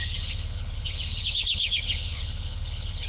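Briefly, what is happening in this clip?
Small birds chirping and twittering in bursts over a steady low hum.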